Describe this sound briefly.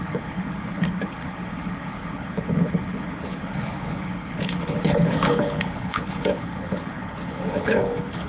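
Small printed card pieces handled and pressed together by hand.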